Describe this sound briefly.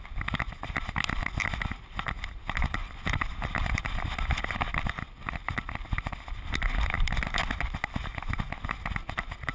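Rough, rumbling handling noise from a GoPro camera strapped to a moving Border Terrier: the housing jolting and rubbing with the dog's movement, with wind on the microphone.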